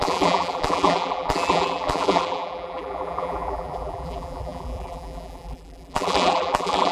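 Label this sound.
pistol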